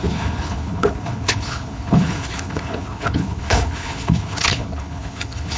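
Butchers' knives cutting beef on wooden boards: irregular knocks as the blades strike the board, with softer slicing and scraping of meat, over a steady low hum.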